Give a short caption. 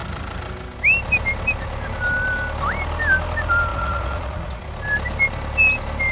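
Tractor engine sound running steadily with a low rumble.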